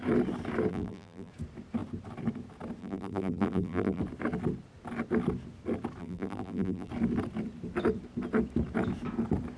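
Stone pestle grinding shelled acorn nut into powder in a stone mortar: a steady run of short, irregular scraping and knocking strokes, stone on stone with the crushed nut between.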